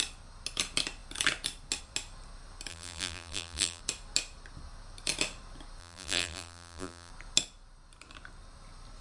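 A spoon stirring thick mayonnaise dressing in a small glass bowl, tapping and clinking against the glass in quick, irregular strokes. The tapping stops about seven and a half seconds in.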